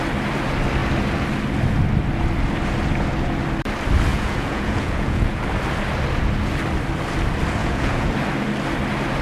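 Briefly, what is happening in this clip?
Wind buffeting the microphone over waves breaking at an inlet, with a steady hum from a boat's engine underneath.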